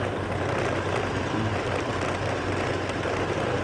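Motor vehicle engine running with a steady low hum under continuous road or wind noise.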